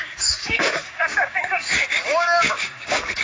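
High-pitched character speech from a puppet video, played through a small device speaker and re-recorded, with a few sharp clicks.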